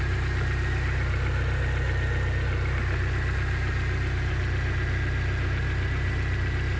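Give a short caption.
Volkswagen Passat 1.8T (AEB) turbocharged four-cylinder engine idling steadily, heard close up from the engine bay, with a steady high-pitched whine over the engine note.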